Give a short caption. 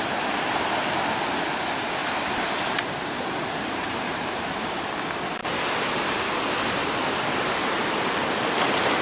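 Ocean surf breaking on a rocky shore.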